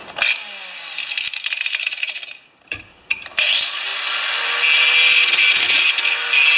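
Angle grinder cutting into a small metal part clamped in a vise. A first short run, then a break of about a second, then steady high-pitched grinding from about three seconds in.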